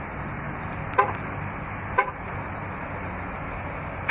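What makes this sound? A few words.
car engine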